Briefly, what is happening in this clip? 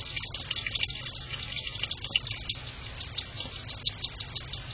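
European hedgehog lapping water from a bowl: quick, irregular small wet clicks and slurps over a steady low hum.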